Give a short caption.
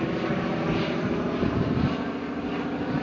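Hawker Nimrod biplane's Rolls-Royce Kestrel V12 engine running steadily as it flies past overhead.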